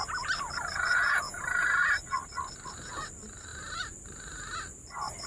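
Green pigeons (punai) calling: a string of wavering whistles that rise and fall in pitch, loudest and busiest in the first two seconds, then sparser. Underneath is a steady high hiss with a fast, even ticking.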